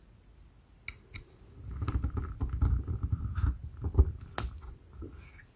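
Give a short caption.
Small Playmobil plastic toy pieces being handled: scattered clicks and taps of plastic on plastic, with short tearing rustles of a sticker being peeled from its backing sheet.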